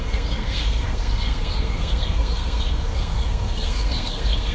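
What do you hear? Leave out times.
Birds chirping.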